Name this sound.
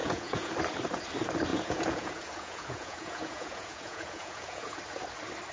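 splashing water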